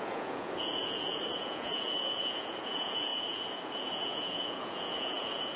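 Subway train rumble as a steady roar. About a second in, a high alarm tone joins it, sounding in long beeps about once a second.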